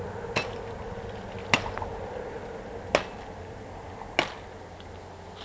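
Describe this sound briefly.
Machete chopping into a living tree branch overhead.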